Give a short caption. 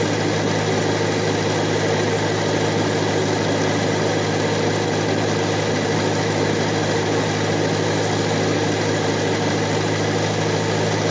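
BMW K1100LT motorcycle's inline-four engine running at a steady cruise, its hum holding an even pitch throughout, under a constant hiss.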